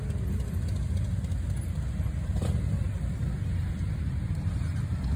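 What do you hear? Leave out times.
Many motorcycle engines running as a procession of bikes rides slowly past at low speed.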